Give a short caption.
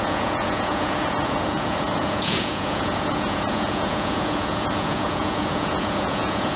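Class 43 HST diesel power car idling steadily beside the platform.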